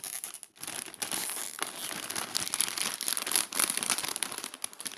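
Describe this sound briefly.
Plastic potato-chip bag crinkling as it is cut open with scissors and handled, in several stretches with a few short breaks between.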